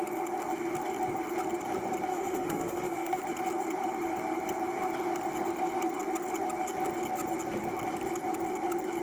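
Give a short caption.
TerraTrike recumbent tricycle rolling along a paved path: a steady mechanical hum from the tyres and pedal drivetrain, picked up through the frame-mounted camera, with its pitch wavering slightly as the speed changes.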